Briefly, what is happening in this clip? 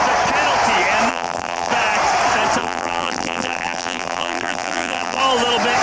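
A stadium crowd cheering and shouting after a home-team touchdown, many voices overlapping in a steady, continuous roar.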